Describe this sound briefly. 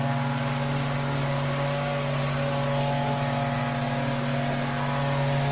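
Handheld electric massager running with a steady buzzing hum as it is worked over the lower back and hip muscles to loosen them.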